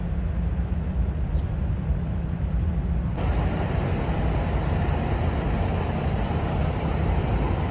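Steady low rumble of vehicles and traffic, with no voices. It turns louder and brighter about three seconds in, as the scene moves to a parking area with a coach and lorries.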